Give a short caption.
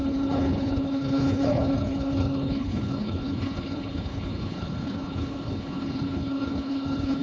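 McIntyre 1300 BOSS engine cracker running, its hydraulic power unit giving a steady hum.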